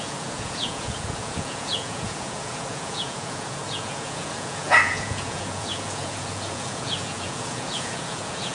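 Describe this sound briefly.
A dog barking.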